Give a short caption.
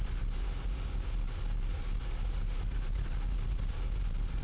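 Inside a moving car on a snow-covered road.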